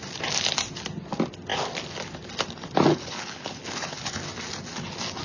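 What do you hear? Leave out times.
A plastic courier mailer and its black plastic inner wrap being torn open and crinkled by hand, with dense rustling and sharp crackles.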